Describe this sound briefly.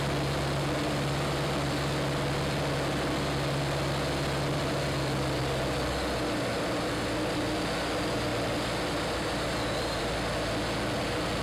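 Light single-engine piston airplane's engine and propeller heard inside the cockpit: a loud, steady drone.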